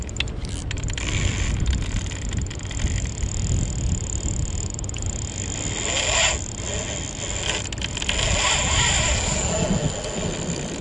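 Spinning reel being cranked, its gears whirring and clicking as line is wound in, over a steady low rumble.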